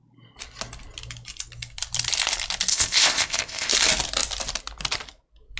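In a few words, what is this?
foil wrapper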